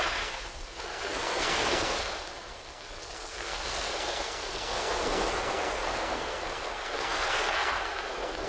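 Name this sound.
ocean waves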